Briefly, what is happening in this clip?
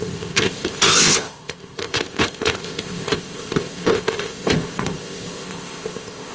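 Steel cover plates and bolts being fitted to a mini excavator's undercarriage.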